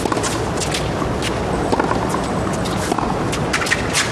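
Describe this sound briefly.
Tennis rally on a hard court.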